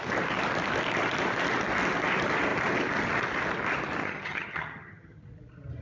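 Audience applause: many hands clapping at once, starting abruptly and lasting about five seconds before tapering off.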